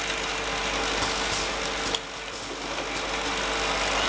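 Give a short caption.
Automatic sticker-labeling machine running, its bottle conveyor and belt drives giving a steady mechanical whir with a faint hum, broken by a few sharp clicks.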